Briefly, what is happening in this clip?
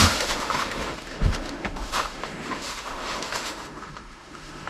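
Footsteps crunching and crackling through dry leaf litter and twigs, in irregular steps.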